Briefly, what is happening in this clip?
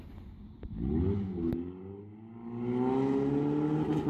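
Volkswagen Beetle 1200cc air-cooled flat-four revving hard as the car approaches and passes, its pitch climbing and falling through long pulls. Later come many quick revs up and down, with short drops in power, as the car slides across the grass.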